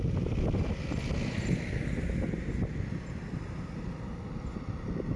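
Wind buffeting the microphone: a loud, uneven low rumble that gusts and eases, with a brief hiss swelling and fading about one and a half seconds in.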